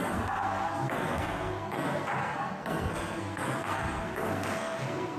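Table tennis rally: the celluloid ball clicks back and forth between paddles and table, about two or three sharp clicks a second.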